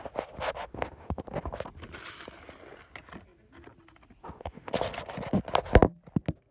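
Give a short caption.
Handling noise from a phone being picked up and moved about: irregular scrapes, rubbing and knocks on its microphone.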